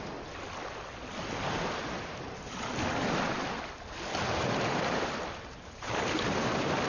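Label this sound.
surf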